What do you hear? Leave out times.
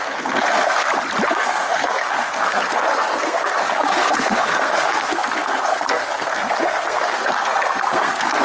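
Steady splashing and churning of pond water as a crowd of tilapia feeds at the surface.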